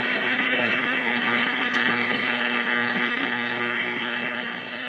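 A steady buzzing hum made of many held tones, with no change in pitch, slowly fading out through the second half.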